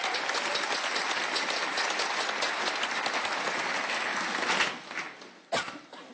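Audience applauding, dying away about five seconds in, followed by a single sharp knock near the end.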